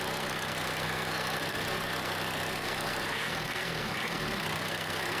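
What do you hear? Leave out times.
John Deere 110 TLB's diesel engine starting and running for about half a minute.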